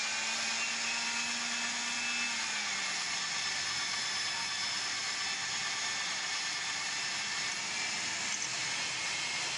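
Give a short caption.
Magnetic-base drill boring through steel plate, its motor running steadily under load.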